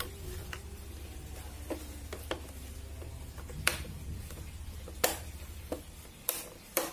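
Plastic clicks and knocks as a Yamaha Mio scooter's tail lamp assembly is pressed and fitted back into the rear body panels. There are about ten separate clicks, the loudest about three and a half and five seconds in, and a quick cluster near the end.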